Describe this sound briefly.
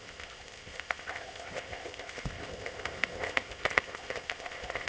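Muffled underwater noise picked up by a submerged camera: water sloshing and gurgling around the housing, with irregular clicks and knocks, a few of them sharp and loud.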